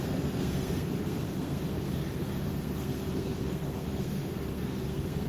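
Kubota combine harvester running steadily as it moves through standing rice: a constant engine drone with a few steady low tones under even machinery noise.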